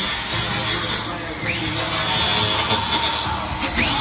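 Handheld electric grinder with a small abrasive disc cutting into a car's exhaust pipe: a steady high motor whine over a grinding hiss. Its pitch dips briefly twice as the disc bites, about one and a half seconds in and near the end.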